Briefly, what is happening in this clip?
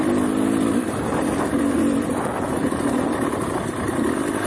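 Motorcycle engine running continuously, its pitch wavering up and down with the throttle, with some clatter mixed in.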